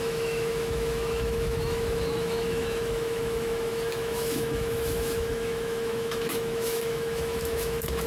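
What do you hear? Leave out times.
A steady pure tone held at one pitch, the loudest sound throughout, with a few faint clicks.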